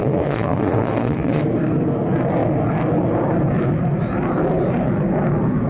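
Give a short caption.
F-16 fighter jet flying a display overhead with its afterburner lit: loud, steady jet engine noise.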